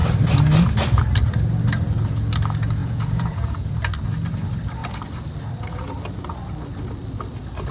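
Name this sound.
metal tools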